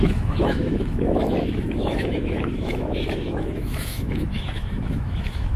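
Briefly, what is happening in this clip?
A runner's heavy panting breath and repeated footfalls on a paved path, steady throughout, over a low wind rumble on the microphone.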